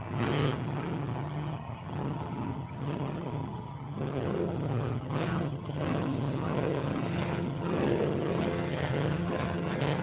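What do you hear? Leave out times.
Superman monster truck's supercharged V8 engine revving hard again and again, its pitch climbing and dropping with each burst of throttle. A few short sharp bangs stand out along the way.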